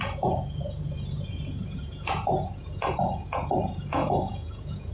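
A pen tapping and clicking against an interactive display screen while marking a diagram: about nine short sharp taps in irregular groups, each with a brief ring, over a steady low hum.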